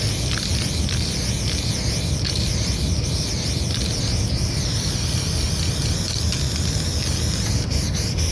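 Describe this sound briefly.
Aerosol spray paint can hissing steadily as paint is sprayed onto a wall in sweeping passes, with a few light clicks.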